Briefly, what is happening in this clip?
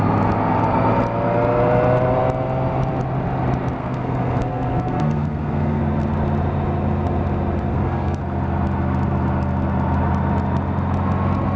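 Suzuki GSX-R750's inline-four engine running at a steady cruise, heard from on board the motorcycle. Its engine note steps in pitch a few times.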